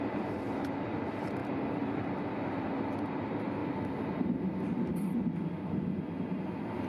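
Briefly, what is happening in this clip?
Berlin U-Bahn H-series train running through a tunnel, heard inside the car by the door: a steady rumble of wheels on rails and running gear, with no clear change in speed.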